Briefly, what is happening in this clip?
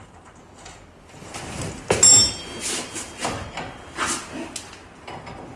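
Hand tools and steel suspension parts clinking, knocking and scraping now and then while a truck's front suspension is reassembled.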